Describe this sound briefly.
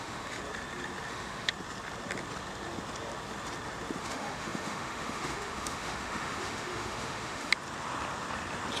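Steady outdoor background noise with no clear single source, broken by a few sharp clicks.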